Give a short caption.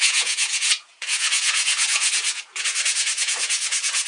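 Hand tools working an oak spoon handle.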